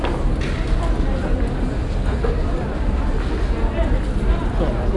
cologne, weltstadthaus, p+c kaufhaus
shopper im glas und stahlambiente des als weltstadthaus bezeichneten p+c warenhauses des Architekten Renzo Piano, nachmittags
soundmap nrw: social ambiences/ listen to the people - in & outdoor nearfield recordings